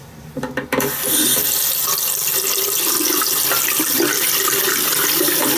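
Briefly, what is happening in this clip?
Water running from a bathroom tap into a ceramic sink and splashing over a small die-cast car body being scrubbed with a toothbrush under the stream.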